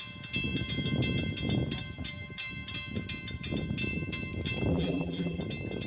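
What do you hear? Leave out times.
Level-crossing warning bell dinging fast and steadily, with low rumbling that comes and goes, as a diesel passenger locomotive approaches.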